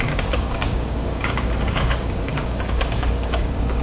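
Computer keyboard being typed on: an irregular run of light key clicks as a crossword answer is entered letter by letter.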